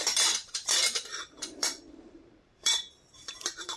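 Metal parts of a garbage disposal's three-bolt sink flange assembly clinking and clicking as they are handled and pulled apart by hand: a string of sharp clicks, the one about three seconds in ringing briefly.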